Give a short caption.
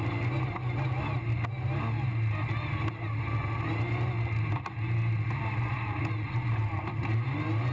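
Rally car engine driven hard, heard from inside the cockpit, with the revs rising and falling as the car is driven along the stage, and a couple of short dips in loudness.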